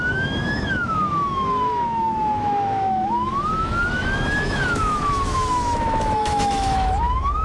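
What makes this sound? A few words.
siren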